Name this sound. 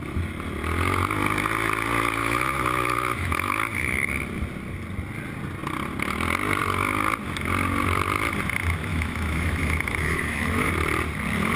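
ATV engine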